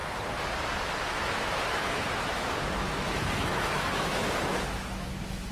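Mediterranean surf washing on the beach mixed with wind on the microphone, a steady rush that swells louder for about a second a little past halfway, then eases back.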